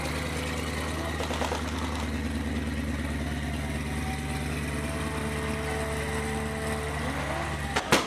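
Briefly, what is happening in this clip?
Cadillac CTS-V's supercharged V8 running steadily as the car pulls away.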